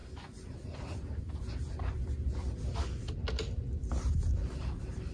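Scattered key presses on a desktop computer keyboard, a few separate clicks rather than steady typing, with a low thump about four seconds in.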